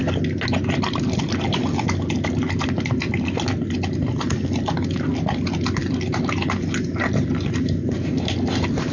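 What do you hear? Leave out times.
A dog eating soft food from a plastic tub: steady irregular chewing, licking and smacking, with many short clicks. A steady low hum sits underneath.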